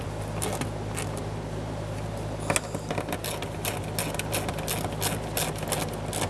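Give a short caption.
Ratchet clicking in quick runs as the nuts on a fuel pump access cover are tightened, over a steady low hum.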